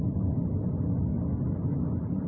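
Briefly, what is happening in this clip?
Steady road and engine noise from inside a moving vehicle, with a few light clicks.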